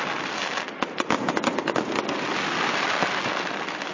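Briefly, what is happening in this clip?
Aerial fireworks shells bursting in quick succession: a steady barrage of overlapping bangs and crackles with no pause.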